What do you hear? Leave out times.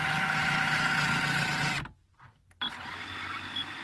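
Raymarine tillerpilot's electric motor and gearbox driving the pushrod in several runs with short pauses between them. Two of the runs are louder and carry a whining grind. A grinding noise on the outstroke is the symptom of bearing endfloat: the plastic disc that holds the bearing in has been destroyed, letting the bearing and shafts float.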